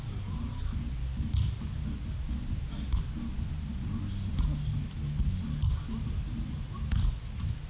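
Scattered dull thumps of a footvolley ball being kicked and headed on sand, about eight in all, the sharpest about one and a half seconds in, over a steady low hum.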